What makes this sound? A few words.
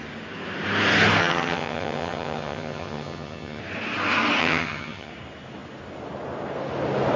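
car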